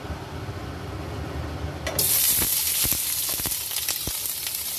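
Boiled pork chunks hitting hot oil in a nonstick frying pan: loud sizzling breaks out suddenly about two seconds in. A wooden spatula knocks against the pan several times as the pieces are stirred. Before the pork goes in, there is only a steady low hum.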